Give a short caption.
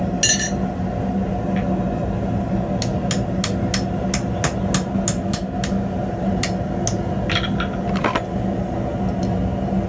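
Scattered sharp metal-on-metal knocks and clinks of a hammer, tongs and punch on a steel anvil.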